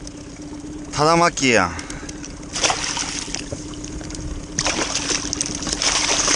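Water splashing as a hooked red sea bream thrashes in a landing net at the surface, in bursts around the middle and latter half, over a steady low hum. A short vocal exclamation comes about a second in.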